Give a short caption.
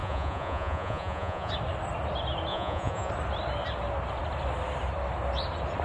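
Steady outdoor background noise with a low rumble, and a few faint, short bird chirps scattered through it.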